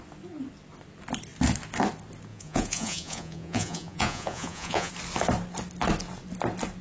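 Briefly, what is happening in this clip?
Chocolate crunching and cracking under the soles of flat shoes being trampled on it: a quiet start.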